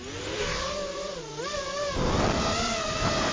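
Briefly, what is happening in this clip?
Racing quadcopter's brushless motors (Cobra 2204 2300 kV with 4-inch tri-blade props) whining, their pitch wavering up and down with the throttle.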